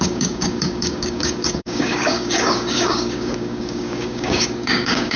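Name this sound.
spoon stirring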